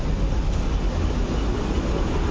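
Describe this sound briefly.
Toyota public light bus (minibus) engine running as it moves past close by, over a steady low rumble.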